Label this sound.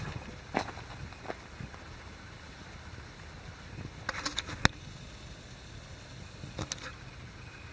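footsteps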